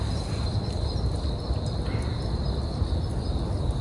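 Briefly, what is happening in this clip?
Crickets singing faintly: one continuous high trill held steady over a low background rumble.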